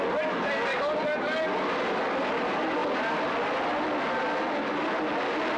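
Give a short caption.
Several 1970s Formula One engines revving on the starting grid, their throttles blipped over and over so that many pitches rise and fall at once in a dense, unbroken din.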